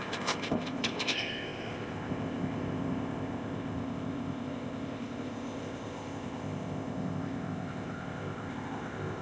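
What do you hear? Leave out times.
Hyundai 210 excavator's diesel engine idling steadily, with a steady low hum.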